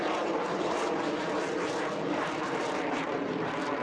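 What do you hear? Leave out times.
Russian jet fighter's engines during a low-speed, high-alpha display pass.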